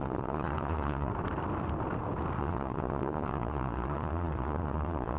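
Steady rush of wind buffeting the microphone on a moving motorcycle, mixed with the motorcycle's engine and road noise.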